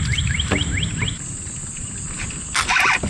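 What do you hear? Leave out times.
Handling noise from a spinning reel and rod in a plastic fishing kayak.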